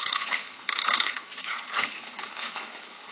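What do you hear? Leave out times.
Bicycle drivetrain worked by hand: two runs of rapid, even ratcheting clicks from the rear freewheel.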